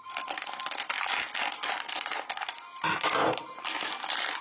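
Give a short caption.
Crinkly wrapper being torn and unwrapped by hand.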